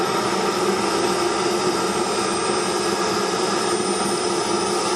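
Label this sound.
turbine engine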